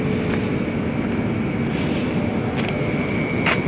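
Steady low outdoor background rumble of an open road, with a faint high whine and a couple of faint clicks near the end.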